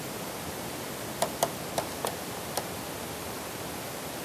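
A handful of faint, irregular ticks of a stylus tip tapping on a tablet screen during handwriting, over near-silent room tone.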